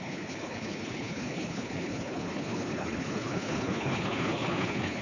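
Ocean surf breaking and washing up a sand beach: a steady rushing that slowly builds louder over the first few seconds.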